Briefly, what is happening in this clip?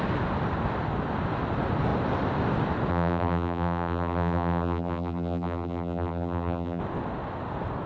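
Wind rushing over the microphone of a camera on a moving motorcycle, mixed with the bike's engine and road noise as it rides along.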